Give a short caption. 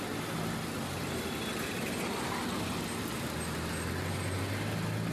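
City bus engine running as the bus turns and drives close past.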